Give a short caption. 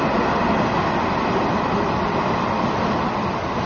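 Steady vehicle noise at a station-front taxi rotary, from running engines and traffic.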